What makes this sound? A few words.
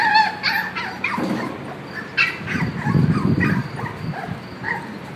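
puppy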